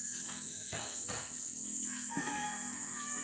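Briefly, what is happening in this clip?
Roosters crowing in the background several times, over a steady high-pitched insect drone. Scattered knocks and rubbing from hand-washing a car.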